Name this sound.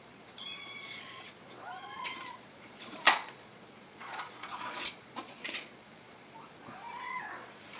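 kitten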